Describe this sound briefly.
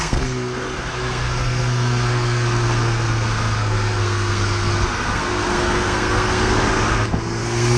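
2010 Skoda Fabia vRS's 1.4 TSI twincharged four-cylinder engine heard at the tailpipes through its stock twin-tip exhaust while driving. The pitch climbs steadily under acceleration and drops back sharply several times, with wind and road noise throughout.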